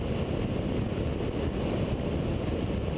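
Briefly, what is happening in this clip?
Steady, loud wind rush and running noise of a Honda ST1300 motorcycle cruising at road speed, picked up by a camera mounted on the bike's fairing.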